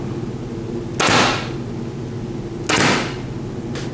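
Porter-Cable pneumatic upholstery stapler firing two staples about a second and a half apart through the non-woven dust cover into the underside of a stool seat. Each shot is a sharp crack with a short hissing tail.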